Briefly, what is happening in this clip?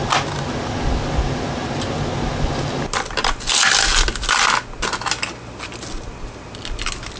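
Kitchen handling sounds: a metal spoon clinking and scraping against a black earthenware stew pot, and ingredients being set into the pot.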